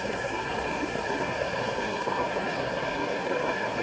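Riello RDB oil burner's fan motor and pump running steadily in pre-purge before ignition: an even rush of fan air with a few steady tones on top.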